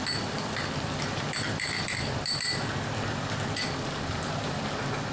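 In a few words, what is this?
glass bowl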